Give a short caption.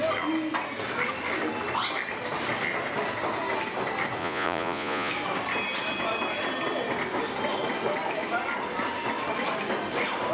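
Big Bass Wheel arcade game's prize wheel spinning and coming to a stop, with a run of clicking, under the loud steady din of a busy arcade with voices.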